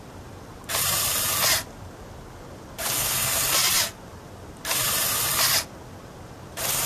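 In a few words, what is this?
toy motor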